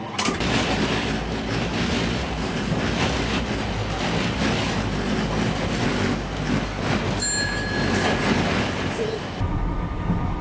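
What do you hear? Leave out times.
Streetcar running on its rails, heard from the driver's cab: a steady rumble of wheels on track and the running gear.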